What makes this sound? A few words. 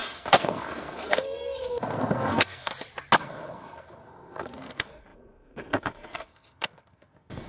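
skateboard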